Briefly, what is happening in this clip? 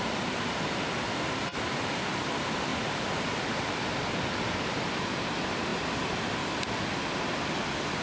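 Tvindefossen, a tall multi-tiered waterfall, pouring steadily: a dense, even rush of falling water with no break or change.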